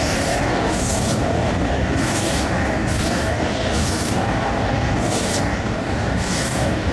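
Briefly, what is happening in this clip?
Felt-tip sketch pen drawing wavy lines on paper.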